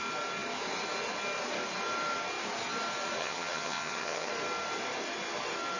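CNC router spindle running with its bit cutting wooden parts: a steady rushing hiss with a high whine that comes and goes.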